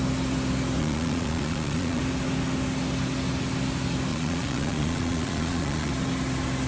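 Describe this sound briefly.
Pitts aerobatic biplane's piston engine and propeller running steadily in flight, heard from inside the cockpit as a loud, even drone with rushing air over it.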